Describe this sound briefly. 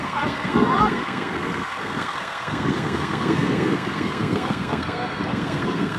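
Kubota M6040SU tractor's four-cylinder diesel engine running steadily under load as it pulls a disc plough through dry soil.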